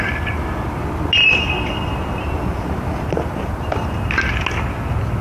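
Several sharp cracks of a metal baseball bat hitting balls, each with a short metallic ring; the loudest comes about a second in and another pair near the end. A few duller knocks fall between them.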